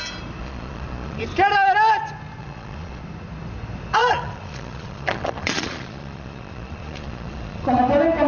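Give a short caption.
Honour-guard drill in a courtyard.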